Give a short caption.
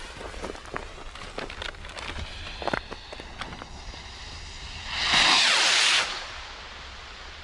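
Firework rocket: the fuse sputters and crackles with scattered small clicks.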